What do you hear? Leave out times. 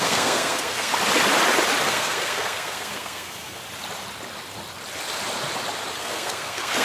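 Ocean surf washing onto a shore.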